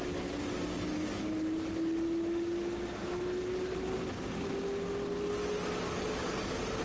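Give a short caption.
Bombardier Innovia APM 256 rubber-tyred people-mover train pulling away from a station: a steady electric hum.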